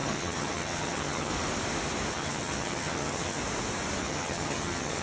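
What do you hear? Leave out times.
Water rushing steadily over a low, wide river cascade: an even, unbroken rush of whitewater with no change in level.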